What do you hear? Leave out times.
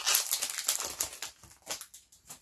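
Foil wrapper of a Pokémon trading-card booster pack crinkling as it is opened and the cards pulled out.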